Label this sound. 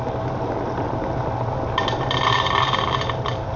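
foil bag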